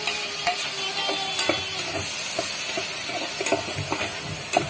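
Diced tomatoes and garlic sizzling in hot oil in a rice cooker's metal pot, stirred with a metal spoon that clicks and scrapes against the pot.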